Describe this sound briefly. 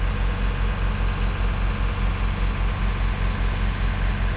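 Heavy diesel engine idling steadily at a low, even pitch.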